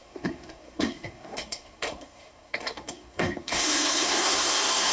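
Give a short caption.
Cordless drill-driver backing screws out of a small two-stroke engine's clutch housing.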